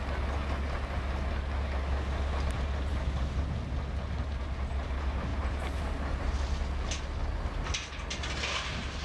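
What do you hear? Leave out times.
Heavy diesel construction machinery and road traffic running steadily.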